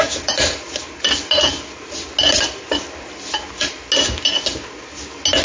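A metal spoon stirring crumbly homemade mawa with sugar in a metal pot. It clinks and scrapes against the pot's sides about three times a second.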